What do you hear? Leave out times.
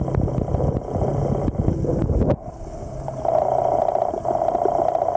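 A motor running steadily, heard through the water, a hum with a rapid pulsing whine.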